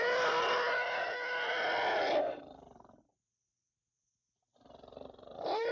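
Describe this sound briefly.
Young African elephant trumpeting.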